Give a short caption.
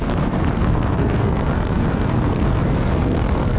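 Steady wind rush on the microphone of a BMW S1000XR motorcycle riding at speed, with the bike's engine and road noise blended into it.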